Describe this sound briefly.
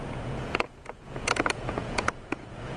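Knocks, clicks and clunks of a bare aluminium automatic transmission case being shifted and turned on a workbench, in two short clusters, over a steady low hum.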